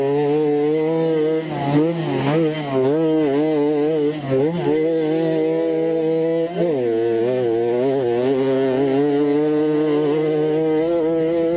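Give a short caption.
50 cc two-stroke moped engine running hard under race load, its pitch wavering as the revs change. The engine note drops and picks up again several times.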